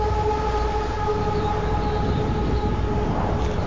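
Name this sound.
wind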